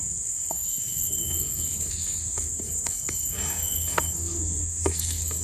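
Steady high-pitched chirring of insects, with scattered faint taps and rustles from hands working cornflour over fish on a plate.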